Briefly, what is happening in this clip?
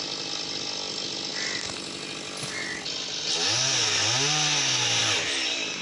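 Chainsaw running steadily at low speed.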